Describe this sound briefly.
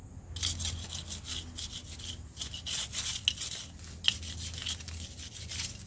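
Weeds being pulled and cut by hand with a small garden tool.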